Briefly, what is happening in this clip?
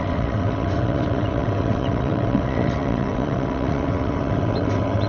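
Steady hum of a small computer fan running inside a homemade still-air incubator.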